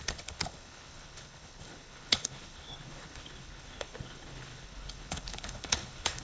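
Typing on a computer keyboard: irregular runs of key clicks with pauses between, and one louder single click about two seconds in.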